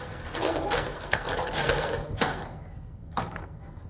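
Smooth hot sauna stones being handled, giving a few sharp clicks and knocks with a rustling noise in the first half or so.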